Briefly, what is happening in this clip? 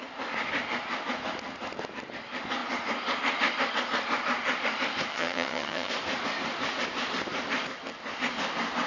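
Steam locomotive and its coaches running into a station.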